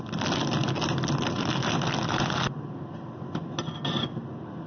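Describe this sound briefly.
Thin clear plastic wrapping of individually packed dorayaki crinkling as it is handled and torn open.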